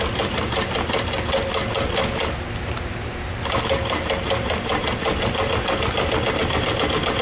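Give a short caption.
Industrial straight-stitch sewing machine running a seam through thick vinyl, with fast, even stitching.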